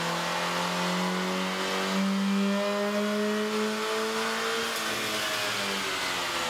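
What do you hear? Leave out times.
Chevrolet Equinox 2.4-litre four-cylinder engine pulling under load on a chassis dyno, in two runs.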